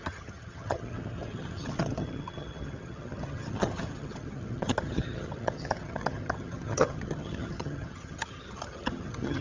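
Workshop background noise: a steady low hum with scattered, irregular sharp clicks and knocks.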